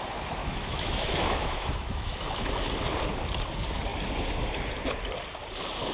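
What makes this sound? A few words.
lake waves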